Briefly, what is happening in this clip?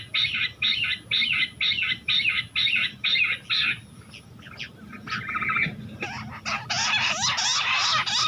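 Jungle bush quails calling.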